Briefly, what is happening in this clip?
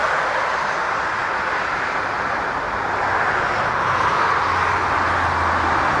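Twin-engine jet airliner taking off, its engines at takeoff thrust.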